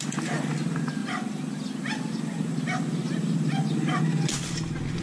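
A dog barking faintly several times over a steady low hum, with a few sharp clicks near the start and one louder click near the end.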